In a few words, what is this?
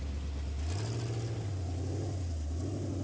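dune buggy engine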